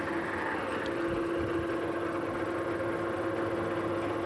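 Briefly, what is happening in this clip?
Metal lathe running at a steady speed, its three-jaw chuck spinning a 2-inch hot-rolled steel bar. The motor and headstock give a steady hum with a constant mid-pitched tone.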